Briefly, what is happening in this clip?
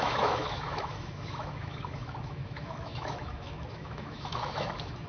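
Pool water splashing and sloshing as a person swims strokes through it, in irregular swishes.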